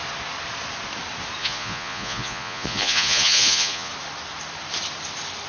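A war club strikes a pumpkin once, sharply and loudly, a little over two and a half seconds in, followed by about a second of splintering, scattering noise as it breaks apart. A few faint knocks come before the blow.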